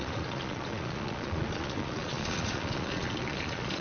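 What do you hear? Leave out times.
Saba banana slices frying in hot oil with brown sugar, sizzling steadily with small crackles and pops.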